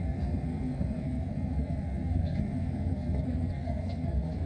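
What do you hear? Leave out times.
Steady low rumble inside the cabin of a Boeing 737-800 holding still on the ground, its CFM56 jet engines idling, with a faint high steady whine on top.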